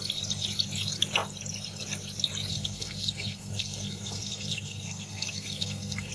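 Zucchini slices shallow-frying in hot oil: a steady sizzle with dense crackling, with a few clicks as a metal fork turns the slices in the pan. A low steady hum runs underneath.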